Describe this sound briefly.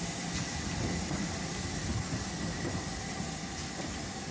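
GWR Large Prairie 2-6-2 tank steam locomotive moving slowly past at close range and pulling away.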